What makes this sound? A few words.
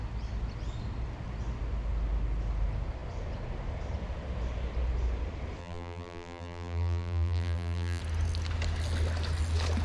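rustling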